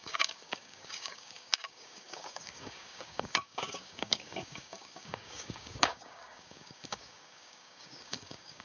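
Small hoe chopping and scraping through loose soil and gravel, with stones knocking, as soil is worked into a rubble foundation pit to fill the gaps. The knocks come irregularly, with a couple of louder ones in the middle, and ease off near the end.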